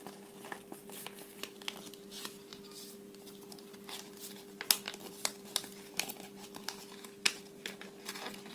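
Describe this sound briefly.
Origami paper being folded and creased by hand: irregular crinkling, rustling and sharp crackles as the paper is bent and pressed flat, over a faint steady hum.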